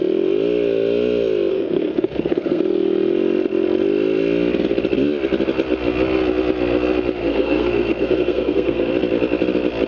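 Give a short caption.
Dirt bike engine revving up and down while being ridden, its pitch rising and falling again and again with the throttle and gear changes.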